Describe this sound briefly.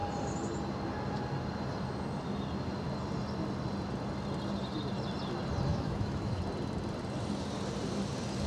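Saddle-tank steam locomotive standing in steam, with a steady hiss and low hum under general harbourside background noise.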